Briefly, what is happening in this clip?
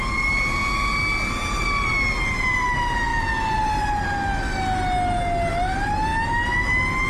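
Fire truck siren in a slow wail.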